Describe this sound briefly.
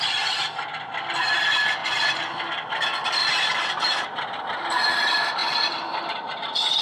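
Sound decoder playing a Class 47 diesel engine through the model locomotive's speaker, with the model's wheels clattering and scraping on the track as it rounds a curve.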